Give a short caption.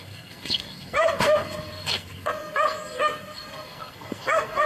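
A dog barking repeatedly in short, high barks, often two or three close together, with brief pauses between the groups.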